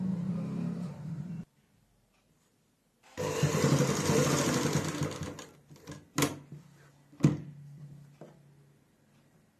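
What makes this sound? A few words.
sewing machine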